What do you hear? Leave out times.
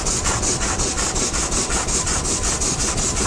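Peerless size K steam traction engine, nearly a century old, running with a rapid, even beat over a steady hiss.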